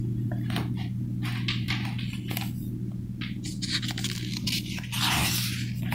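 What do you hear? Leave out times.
A paper picture book being handled and its page turned: soft paper rustles and scrapes.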